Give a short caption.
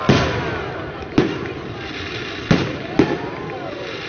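Aerial firework shells bursting in a display: five loud, sharp bangs at irregular intervals, each trailing off in a short echo.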